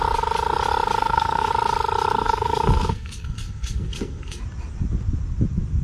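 Homemade pneumatic bicycle's air-driven drivetrain running as it is ridden: a steady whine with a fast pulsing flutter that cuts off suddenly about three seconds in, leaving quieter rustling and a few clicks.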